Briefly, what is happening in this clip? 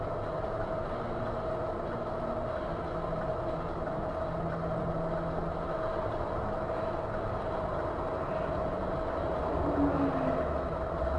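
Vehicle driving noise picked up by a dash cam.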